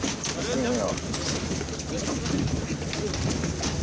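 Several people talking indistinctly at once, with a few short warbling cooing calls in the first second.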